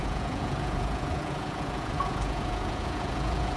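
Steady low mechanical rumble with a faint constant hum above it, engine-like, with no change through the stretch.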